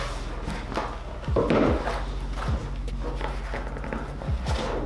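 Handling noise from unpacking a massage gun's foam-lined carrying case: light clicks, knocks and rustles as parts are lifted out, with one louder rustle a little under two seconds in, over a faint steady low hum.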